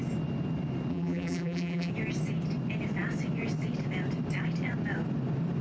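Steady low rumble of cabin noise inside an Airbus A350-900 airliner in flight, from its engines and the airflow, with indistinct voices faintly in the background.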